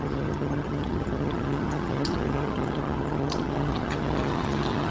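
Knife and fork clicking lightly against a dinner plate as food is cut, about half a dozen small clicks spread through, over a steady rushing background noise.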